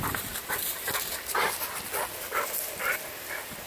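Newfoundland dog giving a run of short, faint barks, about eight in a few seconds, the loudest about one and a half seconds in.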